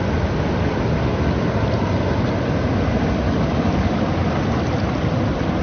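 Sea surf washing and foaming between boulders on a rocky shore, a steady rushing wash without separate crashes.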